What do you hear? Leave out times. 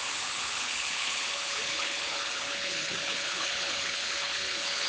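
Electric hand-held rotary carving tool running steadily with a constant whine as it carves a block of ice.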